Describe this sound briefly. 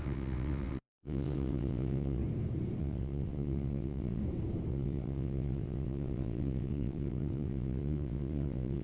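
Case IH 2388 combine running under load, heard from inside the cab: a steady low machinery rumble of engine and threshing, with the unloading auger running into a grain cart.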